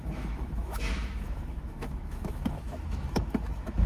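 Handling noise as a dash cam power cable is pressed into the windshield pillar trim and headliner edge: a rustling swish about a second in, a few light clicks, then a thump near the end.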